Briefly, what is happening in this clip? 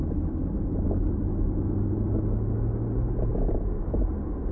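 Car driving.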